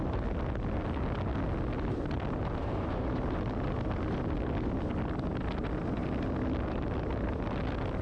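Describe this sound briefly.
Jet ski engine running steadily at speed, a held engine drone mixed with a heavy rush of wind and water spray.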